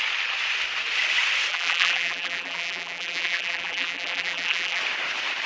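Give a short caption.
Water rushing and spray hissing past a kayak moving fast under kite power, with crackling splashes. The tone shifts abruptly a few times.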